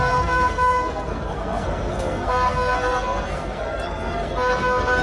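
A horn sounding three short, steady-pitched blasts about two seconds apart over the noise of a large crowd.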